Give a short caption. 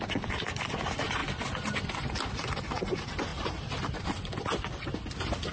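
Puppies suckling at their mother's teats.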